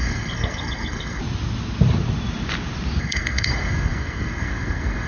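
Wind rumbling on the microphone while a small firework is being lit on a driveway. There is a thump about two seconds in and a few sharp clicks about three and a half seconds in, and a hiss begins just at the end as the fuse catches.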